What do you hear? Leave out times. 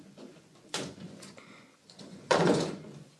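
A series of thuds and knocks.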